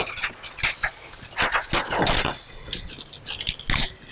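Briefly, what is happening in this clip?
Large flip-chart paper sheets being turned over on the pad.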